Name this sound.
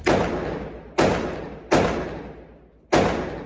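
pistol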